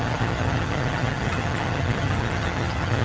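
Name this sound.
diesel engine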